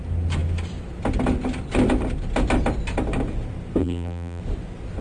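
Locked door rattled and knocked as its handle is tried and the door is pulled against its lock: a run of clattering knocks, then a single sharp click about three and a half seconds in.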